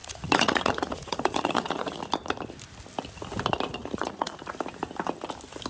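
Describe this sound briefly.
Dried coconuts tumbling out of a tipped wicker basket onto stone paving: a rapid clatter of many knocks as they hit and roll.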